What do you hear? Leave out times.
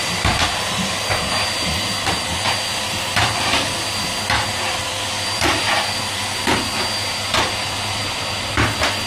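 Henry canister vacuum cleaner running steadily with its motor whine, its floor tool sweeping up scattered confetti from a laminate floor.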